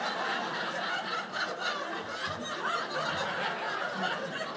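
A live audience laughing together, a steady crowd of many voices.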